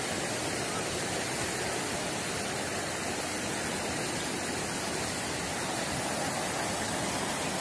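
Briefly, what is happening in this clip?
Fast water rushing down a concrete channel and over the falls: a steady, even rush with no breaks.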